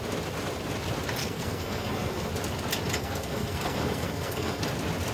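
Cab of a ČSD class 423.0 steam tank locomotive on the move: a steady rumble and hiss with a few sharp clanks, the loudest about two and a half seconds in.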